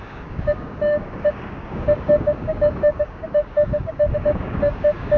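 Minelab Equinox 800 metal detector giving short beeps of one pitch, a few at first and then about four or five a second, as the coil passes over a buried target. Wind buffets the microphone underneath.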